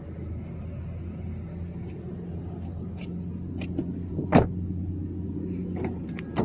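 A car's rear door shut with a single loud knock a little past halfway, then a front door handle pulled with a smaller latch click near the end, over a steady low hum.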